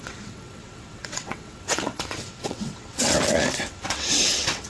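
Handling of a paper booklet: soft page flips and light clicks, with a louder paper rustle about three seconds in.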